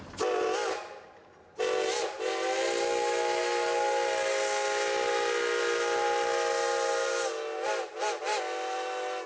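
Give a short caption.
Shay geared steam locomotive's whistle blowing repeatedly.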